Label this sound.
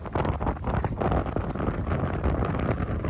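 wind noise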